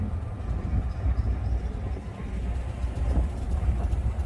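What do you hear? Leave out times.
Car driving slowly along a street: a steady low rumble of engine and tyre noise.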